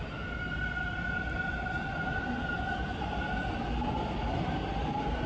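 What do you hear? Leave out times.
TTC T1 subway train standing at a station platform: a low rumble with a steady, slightly wavering whine above it, growing gradually louder.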